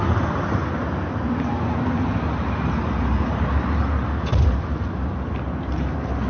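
Steady low car-engine rumble over outdoor background noise, with one sharp knock about two-thirds of the way through. After the knock the low rumble grows stronger as a vintage Pontiac sedan rolls slowly along at low speed.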